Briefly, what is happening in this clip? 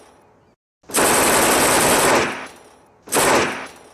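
Automatic machine-gun fire in four bursts.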